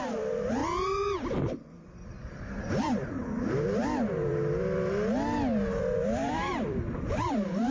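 FPV quadcopter's motors and propellers whining, the pitch swooping up and down with the throttle. They ease off briefly about one and a half seconds in, then spool back up.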